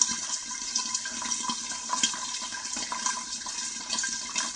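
Oil sizzling in a glass-lidded wok of popcorn kernels, with scattered sharp pops as the first kernels begin to burst.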